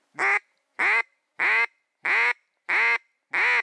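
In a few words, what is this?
duck quack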